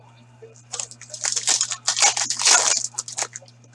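Foil wrapper of a hockey card pack being torn open and crinkled by hand, in a run of loud crackling rustles from about a second in to near the end.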